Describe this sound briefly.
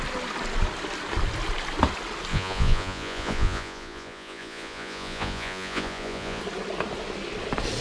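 Irregular footsteps and knocks of people walking down a trail, over a steady rushing noise, with low rumbles of wind on the microphone.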